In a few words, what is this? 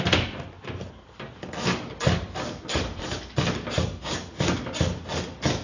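ratchet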